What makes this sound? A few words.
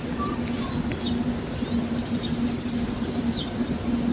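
bird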